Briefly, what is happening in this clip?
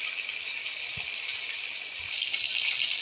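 Food frying in hot oil in a pan.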